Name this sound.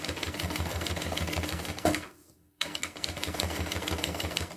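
sewing machine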